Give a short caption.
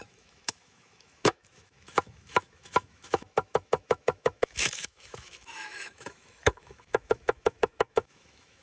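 A large kitchen knife chopping on a thick wooden log-slice board, cutting onion and greens: a heavy thump.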